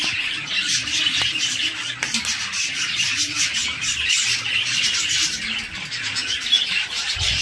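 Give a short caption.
Budgerigars chattering and chirping continuously, many birds calling at once.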